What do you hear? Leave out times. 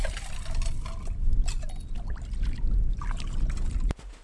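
Metal cup scooping water from a hole in pond ice and pouring it into another cup, in several splashing trickles over a steady low rumble.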